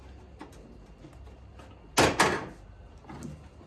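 Two sharp snaps about a quarter second apart, a little past two seconds in: plastic retaining pins of a trunk spoiler popping loose from the trunk lid as they are pried out with a plastic trim tool. Faint small clicks of the tool on the clips come before them.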